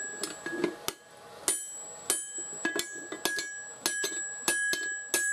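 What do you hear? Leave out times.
Hand hammer striking a hot axe head, forged from car-axle steel, on a steel anvil while a drift is driven through its eye.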